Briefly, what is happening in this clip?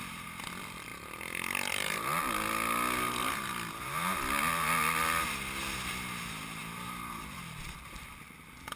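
Honda CRF250R's single-cylinder four-stroke engine racing, revving up and dropping back again and again as the rider accelerates out of turns and shifts through the gears.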